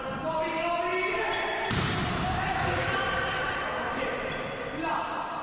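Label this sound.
volleyball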